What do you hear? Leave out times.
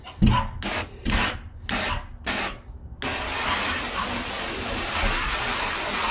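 Garden hose spray wand squirting water at a glass door: about six short bursts.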